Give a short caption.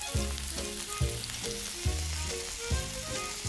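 Shrimp frying in hot oil in a small metal pan.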